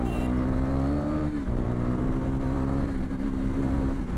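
KTM Duke 250's single-cylinder engine accelerating through the gears: the pitch climbs, drops sharply at an upshift about one and a half seconds in, then rises more slowly and levels off.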